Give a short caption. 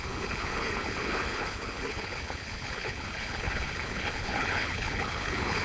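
Skis sliding over packed snow, a steady hiss and scrape that swells briefly as the skier turns, with wind buffeting the camera microphone as a low rumble.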